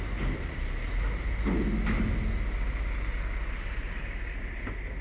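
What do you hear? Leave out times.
Heavy diesel trucks driving onto a ferry over steel ramp plates and deck grating.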